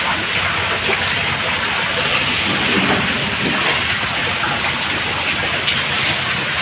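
Water pouring from an inlet pipe and splashing into a crowded koi tank: a steady, even splashing hiss, with one brief sharp click near the end.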